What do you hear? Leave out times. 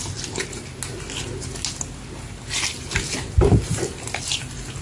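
Glossy slime being stretched and squeezed by hand: faint, scattered sticky clicks and pops.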